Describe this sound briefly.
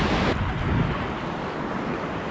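Wind and ocean water rushing over the microphone, with a low uneven buffeting rumble underneath.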